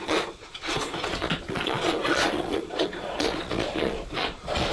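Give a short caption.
Irregular clicks, knocks and rustling of cables and plastic plug connectors being handled, laid out and connected by hand.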